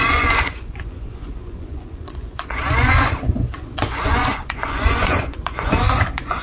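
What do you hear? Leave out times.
Scattered plastic clicks as the toy excavator is handled.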